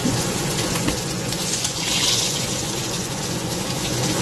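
Golden threadfin bream frying in shallow oil in a wok over high heat: a steady sizzling hiss.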